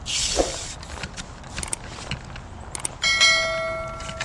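A short hiss, then a single bell-like metallic ring with many high overtones that dies away over about a second and a half.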